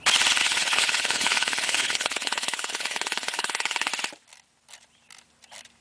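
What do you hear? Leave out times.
SRC all-metal airsoft M4 electric gun, powered straight from a motor-scooter battery with its fuse removed, firing BBs on full auto. Scattered single shots come first.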